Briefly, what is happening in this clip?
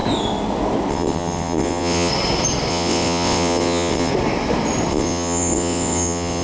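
London Underground C Stock train running into the platform and braking to a stop.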